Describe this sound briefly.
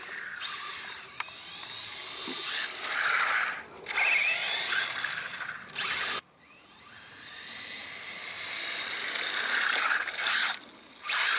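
A 1/14-scale Vaterra Kemora electric RC rally car's motor and four-wheel-drive drivetrain whining, rising and falling in pitch as it speeds up and slows. The whine cuts out abruptly several times, when the throttle is let off or the brake is applied.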